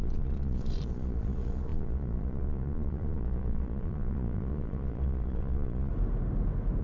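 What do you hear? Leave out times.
Steady low rumble of a car driving on a paved road, heard from inside the cabin: tyre and engine noise, with a few brief faint clicks.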